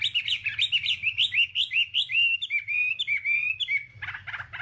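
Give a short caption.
Hwamei laughingthrushes singing almost without pause: loud, varied phrases of fast trills and slurred whistles.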